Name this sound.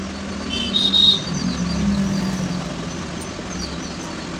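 vehicle engine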